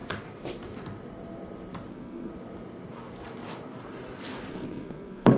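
Laptop keyboard being typed on: scattered, irregular soft key clicks over a steady faint hiss, with one louder dull thud about five seconds in.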